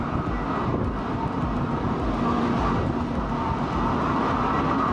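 Steady roar of storm wind and heavy seas breaking against the legs of an offshore oil platform, growing a little louder toward the end.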